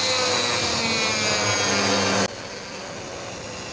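Electric mini rotary tool running through its flexible shaft, a pink grinding stone spinning against dry wood. The whine sinks slightly in pitch, then about two seconds in it turns abruptly quieter and steadier.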